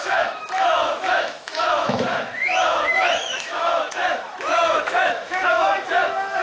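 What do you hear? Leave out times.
Concert audience shouting and chanting together.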